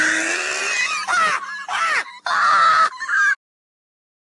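Teenager's loud, drawn-out shrieking and yelling with sliding pitch, cutting off abruptly about three and a half seconds in.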